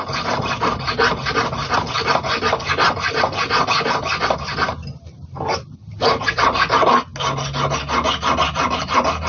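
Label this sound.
file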